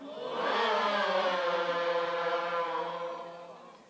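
A man's voice singing a qaswida into a microphone, one long held note that swells up early on and fades away near the end.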